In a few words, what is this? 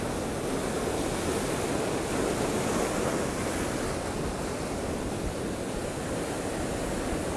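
ocean surf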